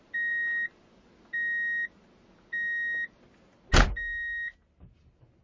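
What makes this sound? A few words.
reversing beeper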